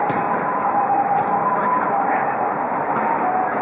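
Futsal play: a sharp ball kick shortly after the start, a few fainter knocks later, and faint players' calls over a steady background hum.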